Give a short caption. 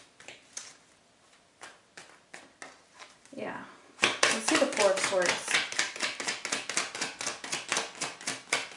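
A deck of tarot cards being shuffled by hand.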